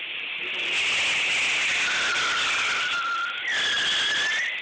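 Cars launching hard from a standing start, engines at high revs and tyres squealing, very loud. The squeal breaks off briefly about three and a half seconds in, comes back, then eases near the end.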